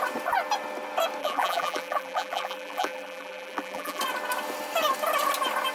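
Busy, bird-like chirping calls, many short rising and falling chirps, over a faint steady hum. Two sharp clicks come about two and three seconds in, as food is set onto a glass plate.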